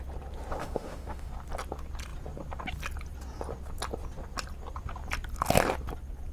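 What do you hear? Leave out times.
Close-miked chewing of rice and mutton curry eaten by hand: wet mouth sounds and sharp clicks in an irregular run.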